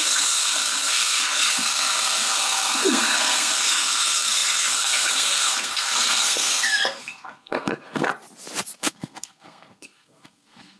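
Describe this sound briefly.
Bathroom tap running into a sink.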